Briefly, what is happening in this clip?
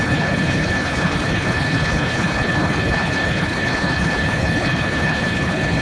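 Jet turbine running steadily at idle: a constant rushing noise under an unchanging high whine.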